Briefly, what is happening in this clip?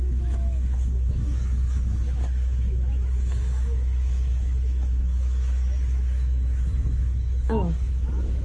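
Steady low rumble under the sound of electric brushless RC buggies racing on a dirt track, with faint voices now and then.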